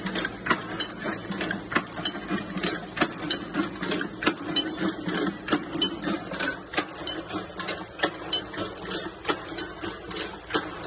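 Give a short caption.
Automatic steel chain-link forming and welding machinery running: a rapid, rhythmic metallic clatter as wire is bent and closed into links.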